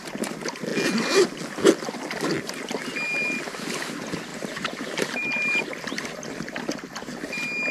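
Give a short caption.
Rustling and light knocks of a bag being handled and unpacked, over a steady outdoor hiss.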